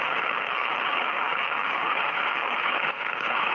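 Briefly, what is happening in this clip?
Static hiss from a Grundig Satellit 800 Millennium shortwave receiver's speaker as it is tuned up through the 75-metre ham band in sideband mode, between stations.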